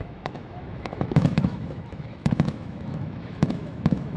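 Fireworks shells bursting: a string of sharp bangs at irregular intervals, the heaviest deep booms about one and a half and two and a half seconds in, over a steady rushing background.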